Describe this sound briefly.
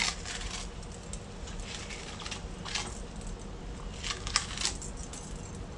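Fillet knife slicing a pompano along its backbone on a wooden cutting board.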